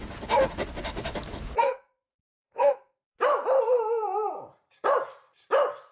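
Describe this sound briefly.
Dogs barking loudly in quick runs of repeated barks. The barking comes as a string of separate recordings spliced together, each starting and stopping abruptly with short gaps between them.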